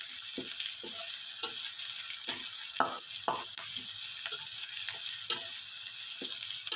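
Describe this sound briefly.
Chopped shallots, garlic and ginger sizzling in hot oil in a wok.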